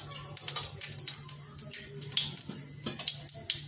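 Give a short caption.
Cumin seeds crackling in hot oil in a kadai: a scattered run of small pops over a faint sizzle.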